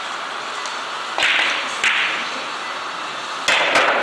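Carom billiard shot: sharp clicks of the cue striking the ball and of the balls hitting each other, four in all. Two come about half a second apart near the middle and two close together near the end, each with a short ringing tail.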